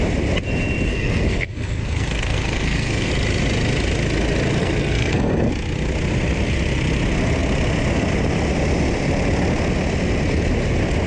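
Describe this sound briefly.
Go-kart engine running hard at racing speed, heard onboard with steady wind rush.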